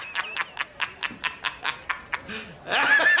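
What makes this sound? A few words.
hammer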